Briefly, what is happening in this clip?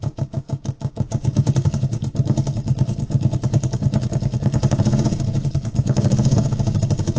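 3D-printed PLA single-cylinder solenoid engine running: the solenoid plunger clacks with each pull as the crank and flywheel turn.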